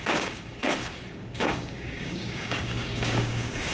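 Hand slapping a down-filled hammock underquilt three times in the first two seconds, sharp smacks a little over half a second apart, knocking the goose down along its baffles to one end.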